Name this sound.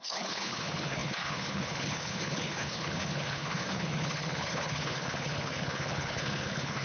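pressure washer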